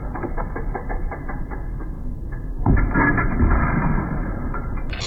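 Yeti mountain bike being handled and ridden: light mechanical clicks and rattles, with a louder rustling, clattering stretch starting about two and a half seconds in. Near the end the sound turns suddenly louder and fuller.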